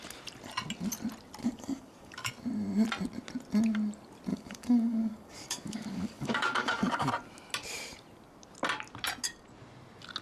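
Knives and forks clinking and scraping on china dinner plates in scattered, irregular clicks, with some chewing.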